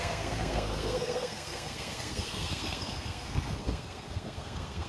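Steady engine and road noise from a vehicle moving along a wet road, with wind rumbling on the microphone.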